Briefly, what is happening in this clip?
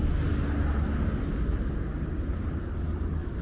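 Steady noise of car traffic passing on a multi-lane road, tyre and engine sound blending into a continuous wash with a strong low rumble.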